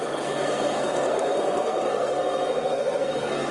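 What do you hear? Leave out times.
Radio-controlled model fire trucks running with a steady engine-like hum.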